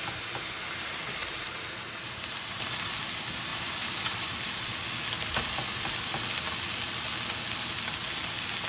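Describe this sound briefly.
T-bone steak sizzling steadily as it sears in hot oil in a frying pan.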